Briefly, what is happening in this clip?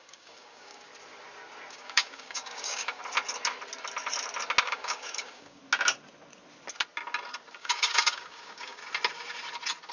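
Metal clicking and rattling from a 6-inch Dawn Tools cast-iron bench vice being handled and worked after greasing and reassembly.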